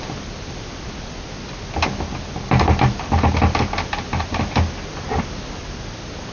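A quick flurry of small plastic clicks and taps: the little plastic motor cover being handled and fitted back onto the quadcopter's plastic arm. It starts about one and a half seconds in and dies away a few seconds later.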